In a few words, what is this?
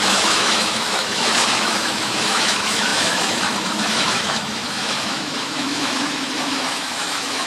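ambient noise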